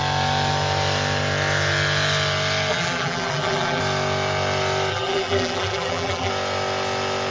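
Pulling tractor's engine running hard at full throttle, hauling the weight-transfer sled, with a steady pitch; it cuts off suddenly near the end.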